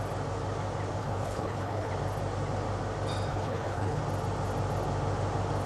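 Class 43 HST power car's diesel engine running steadily as the InterCity 125 approaches at low speed, a low hum that grows gradually louder.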